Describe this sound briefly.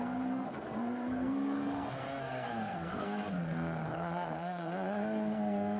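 Nissan Group A hill-climb car's engine at full throttle, revs climbing and dropping back with each gear change.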